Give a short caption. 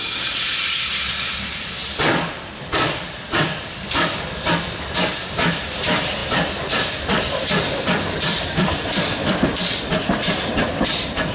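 Ex-GWR 57xx pannier tank steam locomotive moving off. A loud hiss of steam comes first.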